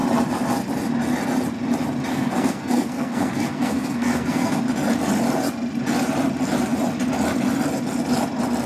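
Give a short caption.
Electric butter churn running with a steady motor hum as it churns cream into butter.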